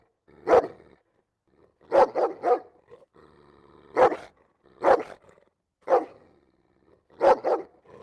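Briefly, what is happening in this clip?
A dog barking: single sharp barks at uneven intervals.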